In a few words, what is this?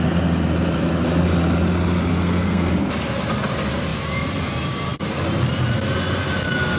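engine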